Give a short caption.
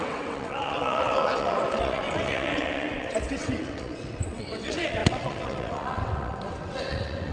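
Futsal players shouting to each other in a large echoing sports hall, with the ball being kicked and bouncing on the hard court floor.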